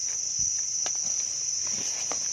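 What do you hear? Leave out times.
A steady high-pitched insect drone, with dry leaf litter crackling and rustling under hands and feet.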